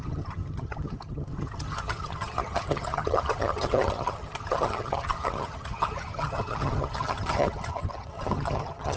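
A small dog splashing and pawing at water in a shallow paddling pool, pushing floating plastic balls about. Irregular quick splashes and light taps come thick and fast from about a second in.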